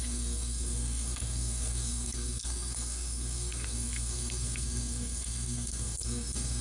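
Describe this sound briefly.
Small, sharp metal clicks and ticks, scattered irregularly, from a precision screwdriver working the screws out of a Casio watch's metal case back, over a steady low hum.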